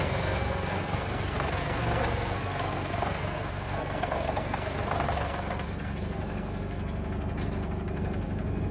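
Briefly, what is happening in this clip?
Tractor-powered Junkkari HJ500 wood chipper running steadily, with stretches of louder, noisy chipping as logs are fed through it and chips are blown out of the spout.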